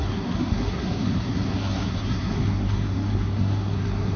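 Outboard motor of a coaching launch running steadily, a constant low drone.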